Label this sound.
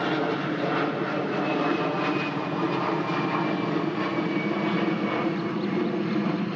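engine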